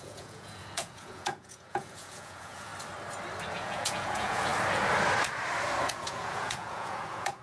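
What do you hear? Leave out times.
A cleaver chopping through a roasted chicken on a thick round wooden chopping block.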